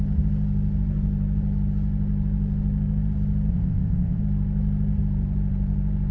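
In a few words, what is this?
car engine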